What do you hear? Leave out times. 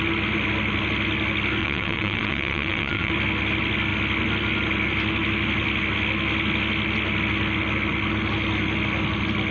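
Fishing boat's engine running steadily while the boat is under way: a constant drone with no change in speed.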